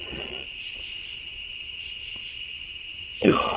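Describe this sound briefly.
Crickets chirring in a steady, unbroken high trill.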